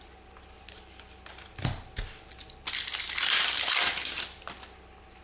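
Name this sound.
card pack wrapper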